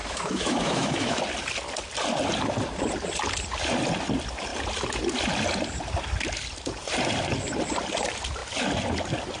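Lake water splashing and sloshing in short, irregular bursts around a swimmer and the boat, over a steady faint lapping.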